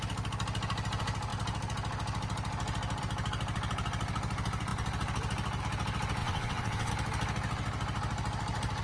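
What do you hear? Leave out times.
Engine of a small wooden river ferry boat running steadily under way, heard from on board.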